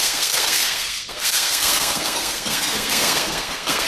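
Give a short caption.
Heavy-duty aluminum foil crinkling and crackling as it is folded and pressed tightly around a pork shoulder, with sharper crackles now and then.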